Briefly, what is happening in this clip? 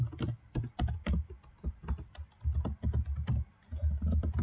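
Typing on a computer keyboard.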